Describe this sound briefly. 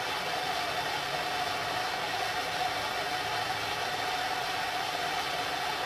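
Hand-held gas torch burning with a steady hiss as its flame heats heat-shrink tubing over a guy-wire splice.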